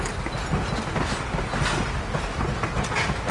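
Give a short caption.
Passenger coaches of an excursion train rolling past on a curve: a steady rumble from the wheels on the rails, with many sharp clicks.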